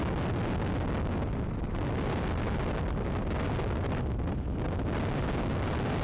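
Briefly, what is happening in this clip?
Strong wind buffeting the microphone: a loud, steady rumbling roar that swells and eases with the gusts.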